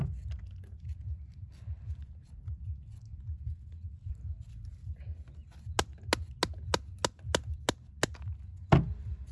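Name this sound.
knocking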